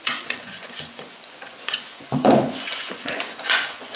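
Clicks, taps and rattles of a plastic multimeter case being handled and worked with a screwdriver, with test-lead plugs pushed into its jacks. Two louder knocks come about two and a half and three and a half seconds in.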